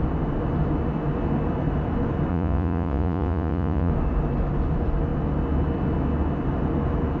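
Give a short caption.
Airbus A320-200 cabin noise heard at a window seat beside the wing-mounted engine during the climb.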